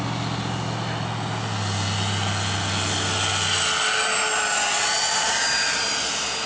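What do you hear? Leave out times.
Twin-engine RC B-26 model airplane making a low pass.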